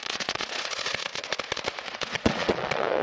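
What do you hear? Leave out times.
Weco Power Tec PRO 300.1, a single-ignition firework compact of 23 combined batteries, firing without pause. Shots launch one after another with sharp pops and dense crackling over a steady hiss, with brief lulls between salvos.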